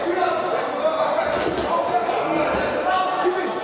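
Boxing spectators in a large echoing hall shouting and talking over one another, with a few dull thuds from the boxers in the ring.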